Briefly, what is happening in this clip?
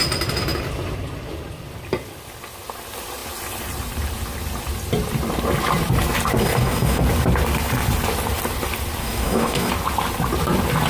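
Pork chunks sizzling and bubbling in lard and juices in an enamelled Dutch oven, while a metal slotted spoon stirs them, scraping and clinking against the pot.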